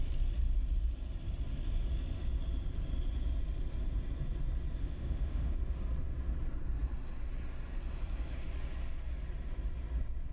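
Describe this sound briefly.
Car driving at highway speed: a steady low rumble of engine and tyres on the road.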